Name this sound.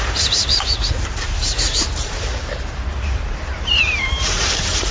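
cat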